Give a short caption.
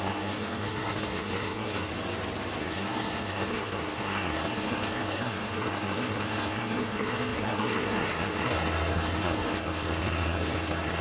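Submerged-arc welding machine running along the seam of a tapered steel lamp pole: a steady mechanical noise over a low electrical hum.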